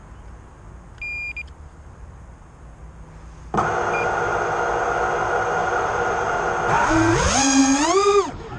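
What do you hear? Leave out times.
FPV quadcopter's electric motors.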